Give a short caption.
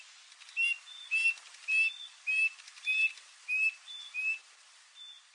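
Painted bush quail calling.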